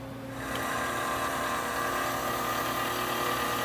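Camshaft polishing machine running: its variable-speed motor turns the camshaft while an abrasive belt backed by a rubber wheel laps the cam lobes. A steady mechanical whir with several constant tones, coming up louder about half a second in.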